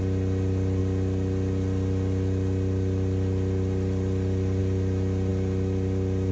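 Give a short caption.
An engine running steadily at one constant speed, with a strong, even hum and its overtones and no welding-arc crackle.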